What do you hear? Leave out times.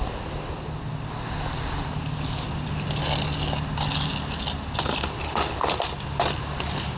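Sharp plastic clicks and knocks of an airsoft rifle being handled at its magazine, in scattered groups over a steady low hum.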